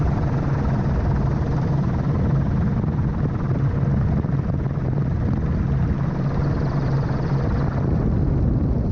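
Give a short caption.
Helicopter in flight heard from inside the cabin.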